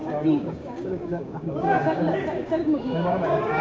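Voices chattering in a large hall, several at once, getting louder toward the end.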